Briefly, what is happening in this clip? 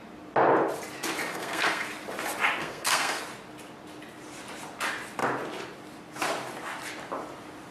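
A faint steady hum.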